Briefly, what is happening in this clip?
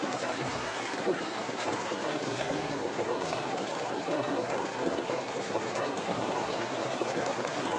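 Off-road vehicle driving through a shallow, stony river: a steady rush of water churning and splashing around the tyres, with the engine running low underneath.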